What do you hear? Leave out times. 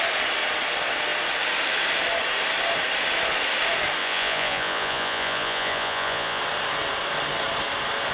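Angle grinder running steadily with its disc grinding the cut steel ends of a pickup's frame rails smooth, a constant motor whine under the hiss of the grinding.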